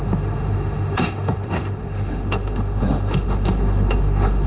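Small clicks and taps of a magnetic levitation set's plastic rod and ring magnets being positioned and nudged on its plastic base, with one sharp click about a second in.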